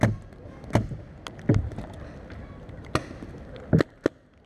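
Irregular sharp cracks of guns firing in a team shooting game, about seven in under five seconds, over a low rumbling background that falls quiet near the end.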